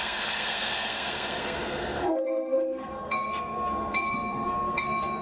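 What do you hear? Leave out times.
Diesel locomotive SFS 07 passing.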